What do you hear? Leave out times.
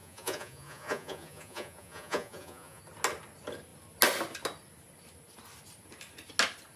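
Irregular clicks and taps of a screwdriver and hands against a metal desktop PC case as its side panel is held and fastened.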